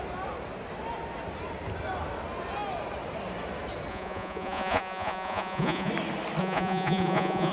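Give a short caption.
Basketball bouncing on the hardwood court amid steady arena crowd noise.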